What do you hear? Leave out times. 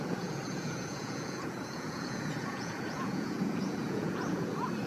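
Steady low drone of a distant engine, which the uploader suspects comes from a powered paraglider (paramotor) in the air.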